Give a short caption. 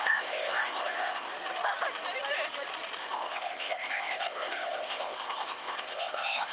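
Spectators shouting and cheering.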